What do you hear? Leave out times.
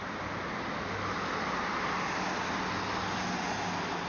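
City street traffic: cars and a tram going by one after another, a steady wash of engine and tyre noise that swells as each vehicle passes.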